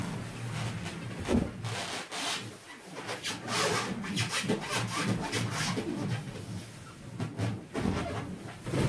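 Inflated latex balloons squeaking and rubbing against fur and each other as they are squeezed and sat on, in an irregular run of rubs and short squeaks. A single sharp knock about one and a half seconds in.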